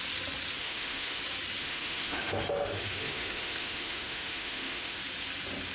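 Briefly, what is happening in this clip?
Chopped onions, green chillies, tomato and potato sizzling steadily in hot fat in a large aluminium pot.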